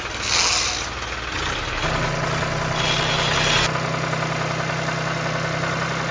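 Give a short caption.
Small DC hobby motors of a cardboard model combine harvester running with a steady hum.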